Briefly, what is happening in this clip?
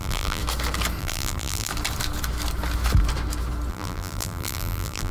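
Trading cards and a foil card-pack wrapper being handled on a table: scattered light clicks and taps.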